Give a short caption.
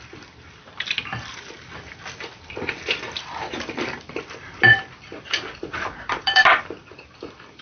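Tableware sounds while eating: wooden chopsticks clicking and tapping on ceramic plates and bowls, with a few ringing clinks of dishes, and rustling as plastic-gloved hands pull apart boiled chicken.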